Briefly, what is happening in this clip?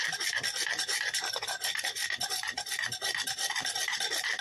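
A wooden board rolling a fire-roll tinder roll back and forth against concrete, a rasping scrub.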